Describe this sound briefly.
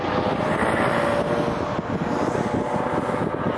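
Car engines being driven hard, with more than one car running at once. Their pitch climbs again and again and drops back at the gear changes.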